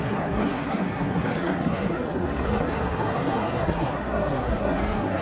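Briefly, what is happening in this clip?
Boeing 737 jet engines at approach power, a steady loud rush as the airliner flies in on final approach to land.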